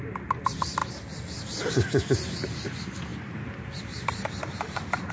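Several stray cats crunching dry cat food, a scatter of small irregular clicks. A brief louder low sound comes about one and a half seconds in.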